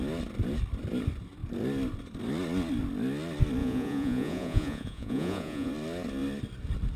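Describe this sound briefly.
KTM 300 EXC two-stroke single-cylinder engine being ridden hard, revving up and falling off again over and over as the throttle is worked. A few sharp knocks come through the noise.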